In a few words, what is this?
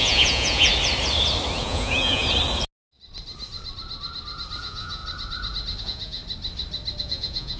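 birds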